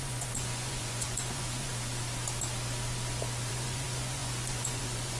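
Computer mouse button clicking slowly, single clicks about a second apart, as points are placed one by one along a cut path. A steady low hum runs underneath.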